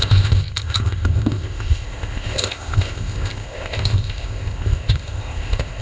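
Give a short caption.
Mountain bike ridden over bumpy grassy singletrack: a steady low rumble of wind buffeting the handlebar-mounted camera's microphone.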